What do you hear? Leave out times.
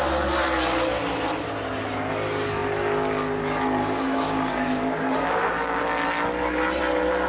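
Winged sprint car's V8 engine at speed on a paved oval during a qualifying lap.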